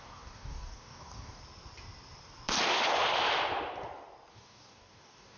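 A single rifle shot from a Del-Ton AR-15, about two and a half seconds in, with a long tail that dies away over about a second and a half.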